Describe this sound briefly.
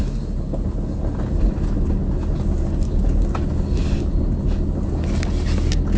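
Kia Mohave SUV driven slowly over a rough, rutted dirt trail, heard from inside the cabin as a steady low rumble of engine, tyres and suspension.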